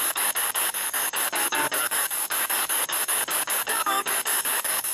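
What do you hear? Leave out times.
Spirit box radio sweeping through stations: a steady hiss of static chopped into rapid, even steps. Brief fragments of broadcast voices break through a few times; they are read as the words 'America' and 'My Life'.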